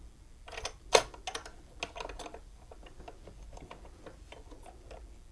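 Hands fitting a knitting machine's metal table clamps and their plastic pads against a wooden table edge: irregular small clicks and knocks of metal and plastic, the sharpest about a second in, then lighter ticks.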